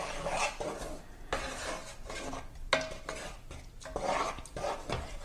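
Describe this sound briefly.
Wooden spatula stirring and scraping thick onion-tomato gravy around a nonstick pot, in irregular strokes with a few sharp knocks against the pot, as the paste cooks down.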